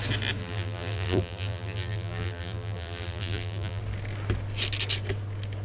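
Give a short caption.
Hands working inside an opened plastic soundbar casing, handling its circuit boards and cables: scattered light clicks and scrapes.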